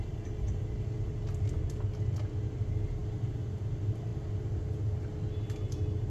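Steady low kitchen rumble with a faint steady hum, from cooking on the stove, and a few light clicks of utensils.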